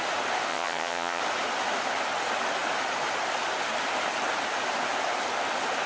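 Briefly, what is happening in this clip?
Steady rushing of a small waterfall pouring down a rock face.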